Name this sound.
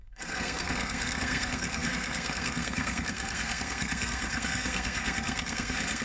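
vacuum motor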